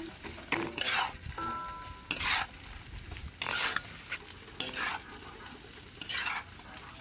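A spatula sweeps and scrapes fried rice around a large frying pan in five strokes, about one every second and a bit, over the steady sizzle of the rice frying.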